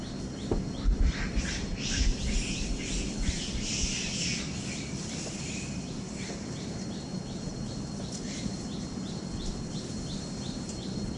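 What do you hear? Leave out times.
Birds chirping and calling over forest and water.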